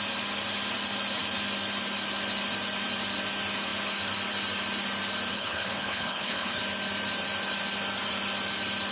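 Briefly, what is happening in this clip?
Electric food processor motor running steadily and loudly, its blade churning a thick chicken meatball paste with shaved ice.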